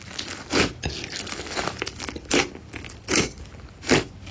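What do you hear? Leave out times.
Glossy slime mixed with floam and clay being squeezed, stretched and pressed by hand, giving an irregular run of sharp pops and crackles.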